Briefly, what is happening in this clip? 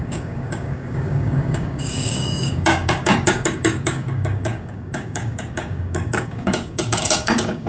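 Multimeter test probes clicking and scraping against the metal chassis and terminals of a microwave oven.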